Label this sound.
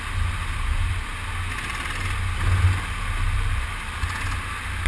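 go-kart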